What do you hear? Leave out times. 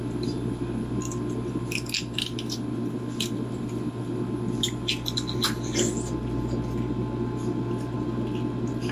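Scattered small clicks and crackles of balut (boiled duck egg) shells being peeled and eaten, over a steady low hum.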